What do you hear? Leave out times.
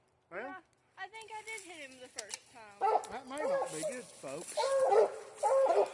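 Coonhounds barking repeatedly at the base of a tree where they have treed a raccoon.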